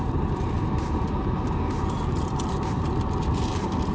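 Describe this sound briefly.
Newly replaced heater blower motor of a 1979 Ford Bronco running, with air rushing out of the dash defroster vents.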